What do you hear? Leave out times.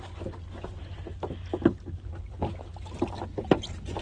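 Plastic kayak hull knocking and scuffing as someone climbs in and settles into the cockpit.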